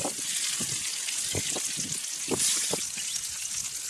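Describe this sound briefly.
Water trickling and splashing, with scattered light knocks and clinks and a few louder gushes.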